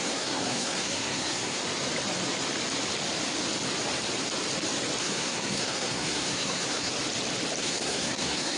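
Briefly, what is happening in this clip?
Steady rushing of a flowing stream.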